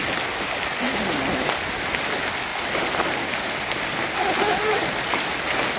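Light rain falling on leaves and wet ground, a steady faint hiss with scattered drop ticks.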